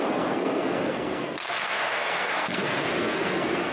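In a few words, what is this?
hockey stick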